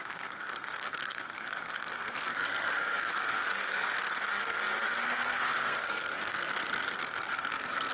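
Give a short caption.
A 360 sprint car's V8 engine running at racing speed, heard from an onboard camera on the car.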